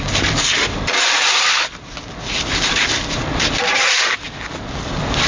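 A long-handled tool scraping wet flood mud and grit across pavement, in several separate hissing strokes, the longest about a second in.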